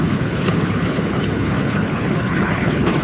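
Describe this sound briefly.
Steady outdoor rumble and hiss of wind on the microphone, with a few faint clicks.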